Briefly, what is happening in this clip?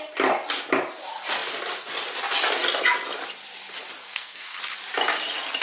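A tape measure's flat steel recoil spring is pulled out of its housing with pliers. The thin spring steel scrapes, clinks and rattles in quick, uneven clicks as it uncoils.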